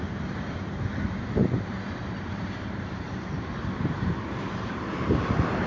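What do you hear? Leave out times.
Intermodal freight train rolling past: a steady rumble of steel wheels on rail from trailer-carrying flatcars, with a few low thumps along the way.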